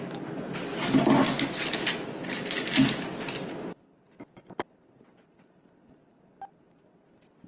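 Two loud knocks, about one and three seconds in, from hands working dough and setting rolls on a baking tray at a kitchen counter, over a steady hiss. The hiss cuts off suddenly about four seconds in, leaving a few faint taps.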